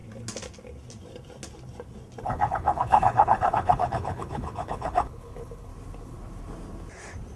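A polishing stone rubbed back and forth over a clay piece coated in red earth slip, burnishing it: quick rasping strokes, several a second, from about two seconds in to about five seconds in, with a few faint scrapes before.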